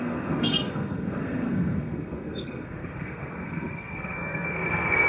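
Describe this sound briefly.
Oxy-acetylene torch hissing steadily as it works on a car's steel exhaust pipe, with a low hum underneath.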